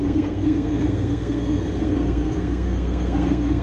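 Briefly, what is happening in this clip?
John Deere 450J crawler dozer's diesel engine running steadily under load, with the clanking clatter of its steel tracks, heard close up from the operator's seat in the open cage.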